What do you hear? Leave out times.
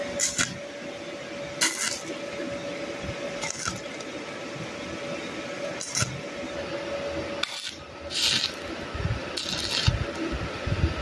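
Stick welding on thin 3x3 cm square hollow steel tube at low current, about 25–30 amps: a steady arc crackle, broken by short sizzling bursts as the electrode strikes and lays tack welds.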